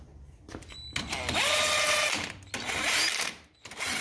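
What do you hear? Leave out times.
Cordless 20V impact wrench run in three trigger bursts, snugging the bolts of a bolt-on lower shock mount plate.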